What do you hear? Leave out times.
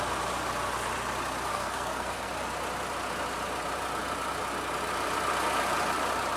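Fiat 640 tractor's diesel engine running steadily at constant speed under load, driving a 7-inch irrigation water pump through its PTO shaft and belt pulley.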